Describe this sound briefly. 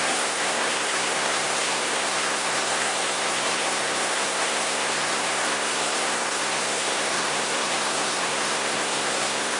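Waterfall cascading over rock ledges.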